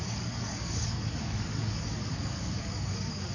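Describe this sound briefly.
Insects droning with a steady high-pitched tone over a low background rumble.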